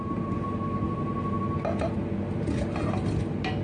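Steel kitchenware clinking and knocking as watermelon pieces go from a steel bowl into a stainless-steel blender jar: two sharp metal clinks about two seconds in, then a few lighter knocks.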